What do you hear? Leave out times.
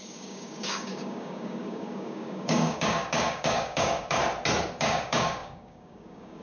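MIG welder laying a continuous bead on the steel of a Land Rover Defender's rear crossmember.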